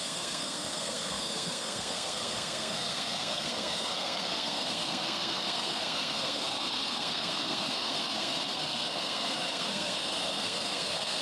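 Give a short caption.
Creek water rushing over rocks in a small cascade, a steady hiss that grows gradually louder as the listener comes closer.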